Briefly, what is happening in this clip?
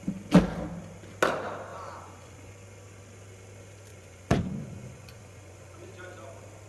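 Sharp knocks with a short echo in an indoor cricket net hall.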